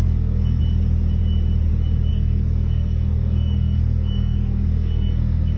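Lorry's diesel engine running steadily, heard from inside the cab, with a reversing alarm sounding a single high beep at an even pace, about three beeps every two seconds, as the lorry reverses.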